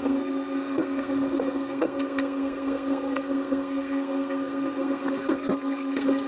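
Steady mechanical hum with a few sharp clicks, about a second in, about two seconds in, and three close together near the end.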